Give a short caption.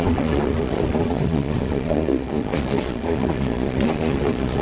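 Railway passenger coach running along the track: steady wheel-and-rail rumble.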